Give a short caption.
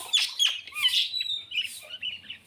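Caged parrots calling.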